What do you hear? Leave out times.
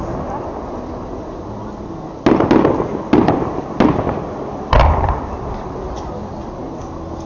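Aerial firework shells bursting with sharp bangs, each trailing off in a rolling echo.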